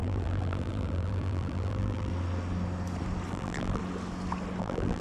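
A steady low hum from a motor, with light clicks and a faint wash of water sounds over it.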